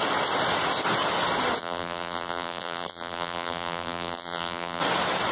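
Steady rain falling on leaves and foliage, an even hiss. Five short high-pitched blips stand out over it, the loudest about two and a half seconds in.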